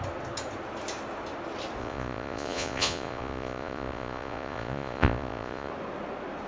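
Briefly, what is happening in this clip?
Modular kitchen cabinet doors being opened and shut by hand, with a few sharp knocks as doors close.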